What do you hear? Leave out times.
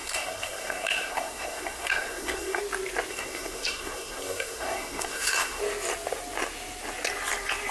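Close-up chewing of boiled golden apple snail meat and fresh greens: irregular soft crunches and mouth clicks at a low level.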